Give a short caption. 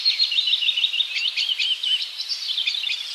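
Songbirds singing: a continuous, quiet stream of quick high chirps and trills, with no low sounds beneath.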